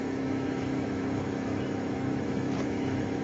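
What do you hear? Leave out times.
A steady low electrical hum, unchanging throughout, with no speech.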